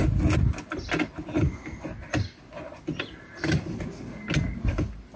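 Scattered light clicks and knocks, irregularly spaced, from hands working at a car's steering wheel and its plastic trim.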